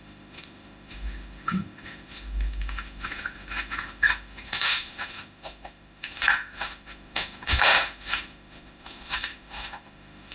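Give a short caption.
White slime being kneaded and squeezed by hand: a run of small wet clicks and crackles.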